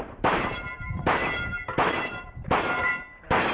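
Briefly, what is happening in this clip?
Glock 17 9mm pistol firing fast strings of shots at steel targets, the plates ringing with a clang or ding after hits.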